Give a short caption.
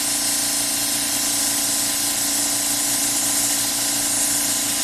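Small-cup, gravity-fed PointZero airbrush spraying watered-down acrylic paint: a steady hiss of air with a steady hum underneath.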